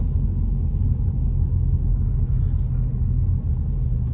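Steady low rumble of a car driving on a paved road, heard from inside the cabin: engine and tyre noise, with no change in pace.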